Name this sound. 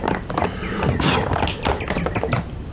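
rubbing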